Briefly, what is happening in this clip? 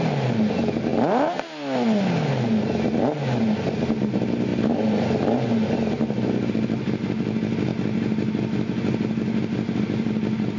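1996 Yamaha FZR600R's inline-four engine running through an early-1990s Yoshimura R&D slip-on exhaust, idling steadily with a few quick throttle blips.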